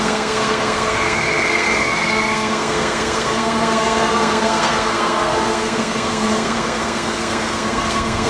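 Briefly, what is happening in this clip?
Large mobile crane's engine running steadily during a lift: a constant mechanical hum with several held tones.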